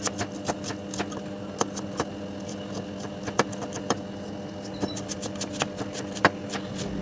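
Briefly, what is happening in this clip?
Knife chopping onion on a plastic cutting board.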